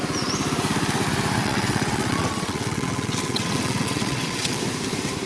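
A small engine running steadily, heard as a rapid low pulsing.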